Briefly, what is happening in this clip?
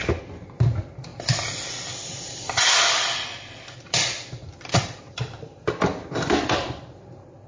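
Drinkmate sparkling water maker injecting CO2 into a bottle of water to carbonate it.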